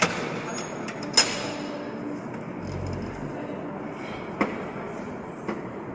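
Low murmur of voices and shuffling in a large echoing church, with a few sharp knocks or clicks. The loudest come about a second and one and a half seconds in, and softer ones follow later.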